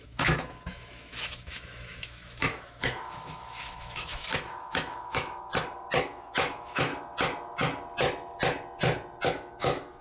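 Claw hammer striking the cleanout plug of a cast-iron house trap: a few scattered blows, then from about halfway a steady run of sharp, ringing metal strikes, about two and a half a second. The trap is being knocked open to get at what looks like a trap stoppage.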